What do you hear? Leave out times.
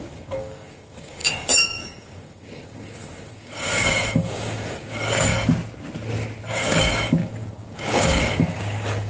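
Hand wrench working the bolts of a rear brake caliper: scattered metallic clicks and clinks of steel tool on bolt and caliper.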